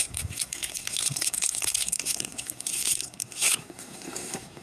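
Dry date palm fronds and fibre rustling and crackling as a hand pushes through them, in irregular crackles that die away about four seconds in.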